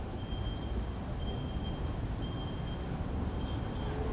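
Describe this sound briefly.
Steady outdoor city traffic noise with a low rumble.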